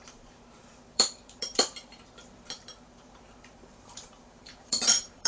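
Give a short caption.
Tableware clinking: chopsticks and utensils knocking against bowls and a frying pan in scattered sharp clinks, coming in small clusters.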